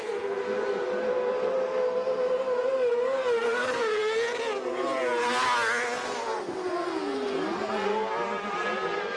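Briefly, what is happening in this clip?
Junior autocross buggies racing on a dirt track, their engines revving up and down as they accelerate and brake through the corners, with several engines overlapping.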